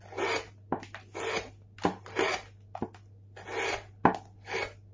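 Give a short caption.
Bent carving gouge paring short cuts across the grain of a wood relief, laying in fur texture.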